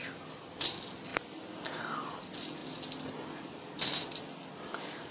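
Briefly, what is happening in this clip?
Light metallic jingling in several short bursts.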